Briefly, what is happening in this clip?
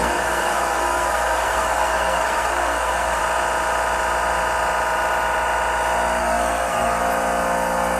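ProtoTRAK RMX bed mill running a CNC program.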